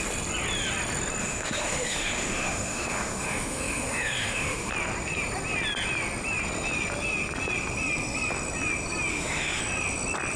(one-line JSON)
{"title": "Trail, Ouabache State Park, Bluffton, IN, USA - Sounds heard on Trail 4, Ouabache State Park, Bluffton, IN, 46714, USA (Sound recording by Sharon Donlon)", "date": "2019-10-20 15:10:00", "description": "Sounds heard on Trail 4, Ouabache State Park, Bluffton, IN, 46714, USA (Sound recording by Sharon Donlon)", "latitude": "40.72", "longitude": "-85.11", "altitude": "257", "timezone": "America/Indiana/Indianapolis"}